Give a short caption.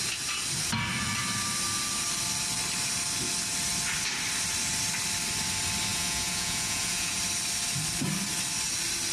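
CNC closed-die forging hammer striking hot steel in its dies.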